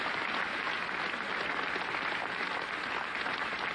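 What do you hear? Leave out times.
A large hall audience of several hundred applauding steadily in a standing ovation, the dense clapping of many hands.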